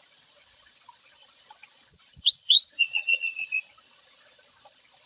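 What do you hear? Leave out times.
Brown-chested jungle flycatcher (sikatan rimba dada coklat) singing in full voice.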